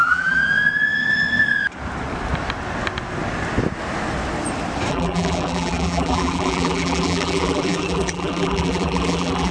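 Fire-rescue truck's siren wailing upward in pitch for about two seconds, then cut off abruptly. After it comes steady vehicle rumble and street noise, with a few clicks.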